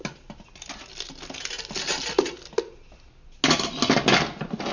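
An Instant Pot electric pressure cooker being closed: light taps and clatter as the silicone cover is pressed onto the bowl and the plastic lid is set on. About three and a half seconds in, a louder stretch of scraping and rattling follows as the lid is twisted round on the steel pot rim to lock.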